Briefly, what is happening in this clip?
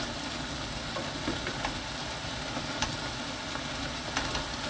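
Sweet braising liquid bubbling and sizzling around kabocha squash pieces in a pan as it reduces over high heat, with a few light clicks of a wooden spoon stirring against the pan.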